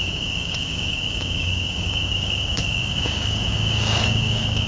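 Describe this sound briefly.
A steady, high-pitched night chorus trilling without a break. Beneath it a campfire burns.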